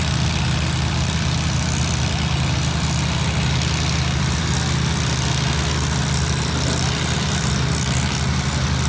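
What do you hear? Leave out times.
Vintage Caterpillar motor grader's engine running steadily.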